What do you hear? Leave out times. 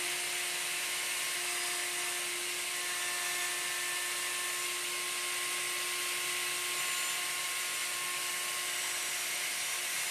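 Table-mounted router running at speed with a bearing-guided flush-trim bit while a plywood piece is fed around it to trim its edge: a loud, steady high whine.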